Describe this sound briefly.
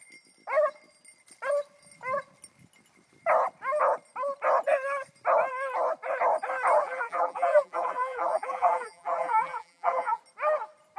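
Several beagles baying in rapid runs of short, pitched barks, the voices overlapping.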